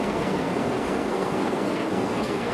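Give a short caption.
Mine train running on rails through a rock tunnel, a steady rumble and rattle of wheels and cars that does not let up.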